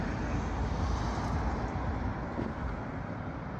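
Wind buffeting the microphone, a steady low rumble that flickers in strength, with a faint tick near two and a half seconds in.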